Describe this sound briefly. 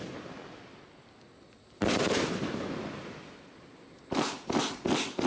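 A 30 mm, 100-shot firework cake firing in quick volleys.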